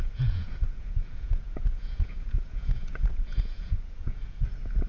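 Mountain bike rolling over a loose gravel track: a steady low rumble from the tyres with irregular knocks and rattles from the bike.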